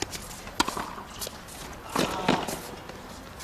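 Tennis rally on a hard court: sharp pops of the ball off the rackets and the court, about a second apart, with the loudest strike about two seconds in, and the players' footsteps between them.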